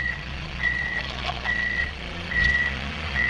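Reversing alarm on a heavy yard vehicle beeping a single high steady tone about once a second, five beeps in all, over the low running of the vehicle's engine.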